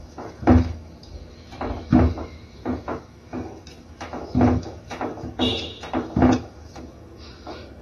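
Wooden rolling pin pressing and rolling a thick potato dough sheet on a tabletop, with about seven soft, irregular knocks and thuds as the pin rolls and bumps the surface.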